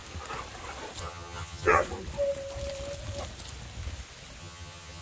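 A dog gives one sharp bark or yelp about one and a half seconds in, followed by a steady, even-pitched whine lasting about a second.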